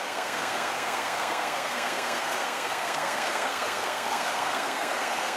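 Steady rush of river water flowing over rocks.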